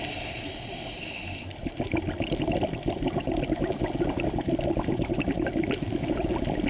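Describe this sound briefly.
A scuba diver's regulator breathing underwater.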